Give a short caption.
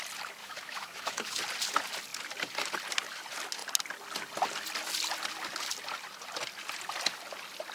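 Small waves on choppy lake water lapping and splashing against the hull of a small fishing boat, a continuous patter of small splashes.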